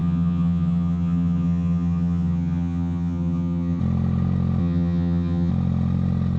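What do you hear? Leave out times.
Kawasaki ZX-14 inline-four idling steadily through a short stainless-steel aftermarket shorty exhaust.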